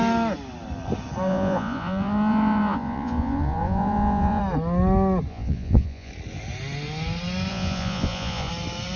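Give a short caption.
Gas chainsaw running and revving up and down as it cuts through small tree trunks, with cattle mooing alongside.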